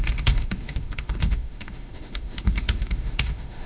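Typing on a computer keyboard: a quick run of key clicks, then a few spaced clicks.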